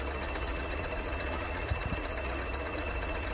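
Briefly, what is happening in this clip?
ELMO F-120 film projector running.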